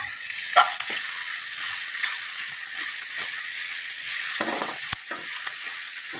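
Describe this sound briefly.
Chopped onion and grated carrot sizzling in hot oil in a kadai, with a steady hiss, while a steel spoon stirs them and scrapes and clicks against the pan many times.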